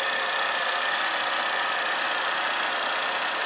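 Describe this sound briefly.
VW Polo 3 semi-injection petrol four-cylinder engine idling steadily. It runs smoothly, 'on a hair', after its repair.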